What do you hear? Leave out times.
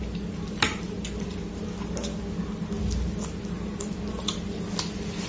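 Metal fork clinking and scraping against a glass bowl of ramen noodles, with wet clicking eating sounds as mouthfuls are taken.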